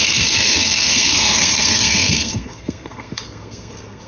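Kitchen faucet running water into a stainless steel sink, then shut off about two and a half seconds in. A couple of faint knocks follow.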